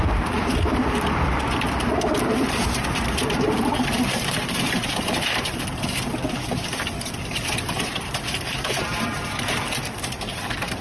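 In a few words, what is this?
pigeon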